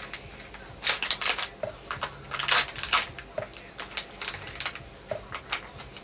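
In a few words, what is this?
plastic bag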